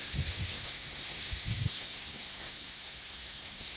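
Raw hamburger patties sizzling on the hot grates of a preheated gas barbecue: a steady hiss, with a few soft low bumps.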